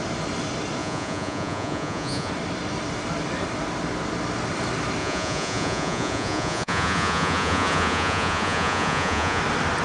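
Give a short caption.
Steady outdoor road-traffic noise.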